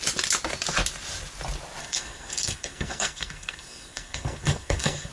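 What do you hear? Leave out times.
A laminated card cover being folded along a scored line and pressed flat by hand on a plastic scoring board.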